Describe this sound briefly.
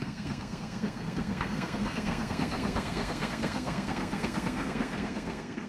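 Steam train.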